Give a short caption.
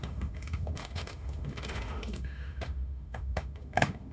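Irregular light clicks and taps of hands working at the plastic bottom cover of a Dell Latitude 7290 laptop.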